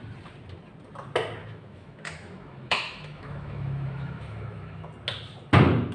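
Scattered sharp knocks and slaps as a plastic shampoo bottle is squeezed and handled over a dog-washing tub. The loudest comes near the end, as the bottle is set down on the tub's plastic floor grate.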